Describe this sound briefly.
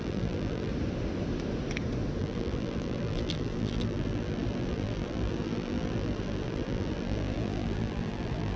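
Steady low roar of water pouring over a dam spillway, with a few faint scattered clicks.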